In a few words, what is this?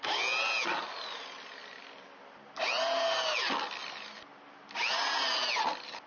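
power drill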